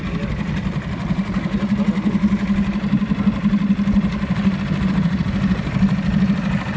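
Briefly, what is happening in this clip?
Small boat motor running steadily at low speed with an even hum.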